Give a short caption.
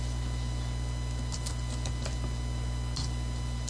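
A few scattered clicks at a computer's keyboard and mouse.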